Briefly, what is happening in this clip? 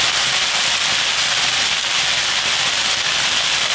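Sweet potato stems and sliced onion sizzling steadily as they stir-fry in a nonstick frying pan.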